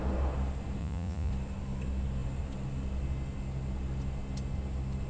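Convair 580's Allison 501 turboprop engines and propellers heard in the cockpit during the landing rollout, a steady low drone with the propellers still at high speed. A rushing noise over it fades away about half a second in.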